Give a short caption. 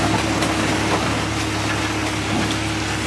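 The diesel engines of two large forklifts running steadily as they hold a lathe of about 45,000 pounds between them: a constant low engine drone with a steady hum.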